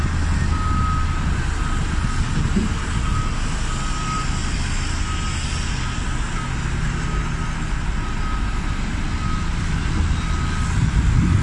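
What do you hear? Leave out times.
Diesel construction plant on a demolition site, a telehandler and a tracked excavator, running steadily with traffic, while a reversing alarm beeps over and over. Two sharp knocks come late on.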